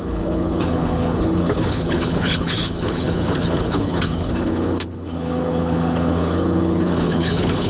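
Excavator's diesel engine running steadily under load, heard from inside the cab, with hydraulic whine rising and falling as the boom and bucket are worked. A sharp click about five seconds in, after which the engine briefly eases.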